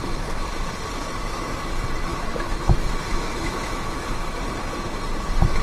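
Rushing, churning white water of a river rapid in high water, heard from an inflatable kayak riding through it. A single low knock comes a little past the middle.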